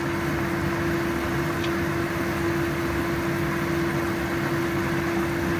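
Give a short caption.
Water at a rolling boil in a wide metal pan under a steady motor-like hum, with a few light taps of wooden chopsticks against the pan.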